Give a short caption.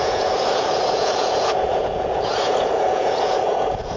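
1:16 scale Taigen RC tank driving over rough ground: a steady mechanical drone from the tank, dipping briefly a few times. Wind rumbles on the microphone underneath.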